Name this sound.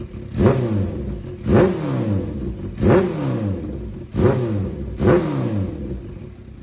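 motorcycle exhaust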